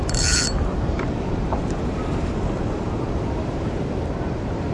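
Steady wind buffeting the microphone, a low rumbling noise with no let-up, and a short hiss about half a second in.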